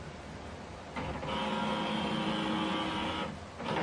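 HP OfficeJet Pro 8135e flatbed scanner mechanism whirring for about two seconds as its motor drives the scan, then a short click just before the end.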